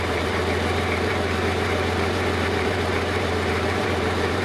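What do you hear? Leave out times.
Hotchkiss SPz kurz tank engine idling steadily after a cold start, while the alternator charges its flat batteries.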